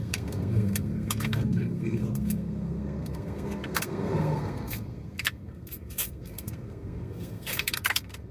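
Inside a moving car's cabin: irregular sharp clicks and light rattles over the steady low road and engine rumble. About three and a half seconds in, a bus passes close alongside with a short rush of sound.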